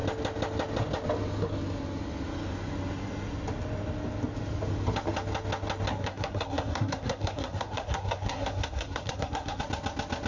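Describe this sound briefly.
Diesel engines of hydraulic excavators running under load while they work bridge rubble.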